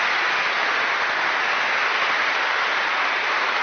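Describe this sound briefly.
Audience applauding.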